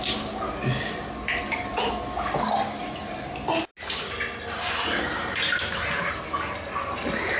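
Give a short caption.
Water splashing and pouring over a toddler during a bath in a tiled bathroom, with many short splashes.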